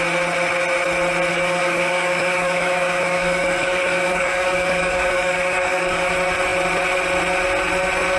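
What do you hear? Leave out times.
Chimera 7 long-range FPV quadcopter's motors and propellers making a steady whine as it climbs.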